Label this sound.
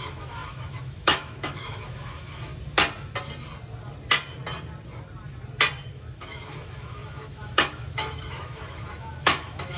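spatula on griddle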